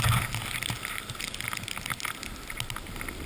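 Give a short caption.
Snowboard riding through fresh powder snow: a steady rushing hiss of snow and air over the board, broken by brief scrapes and knocks.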